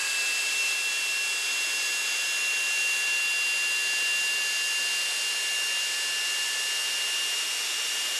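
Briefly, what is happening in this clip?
Rolls-Royce Marine Spey gas turbine running on a test stand: a loud, steady rush with high whining tones that rise slowly in pitch throughout.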